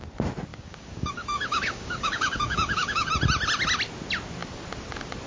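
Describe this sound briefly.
Australian shepherd puppy whining: four short high falling whines.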